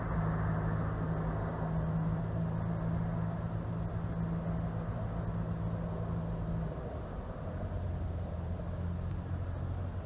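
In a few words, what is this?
engine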